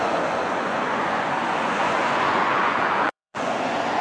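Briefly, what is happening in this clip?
Jet engines of a British Airways Airbus A319 on its take-off run and lift-off: a loud, steady rushing roar that swells and fades.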